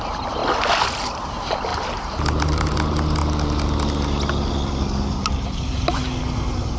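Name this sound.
boat motor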